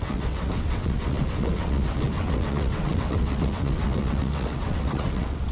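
A towel rubbing a Doberman puppy's coat dry: an irregular run of scratchy cloth-on-fur scrubbing strokes, with one sharp knock just before the end.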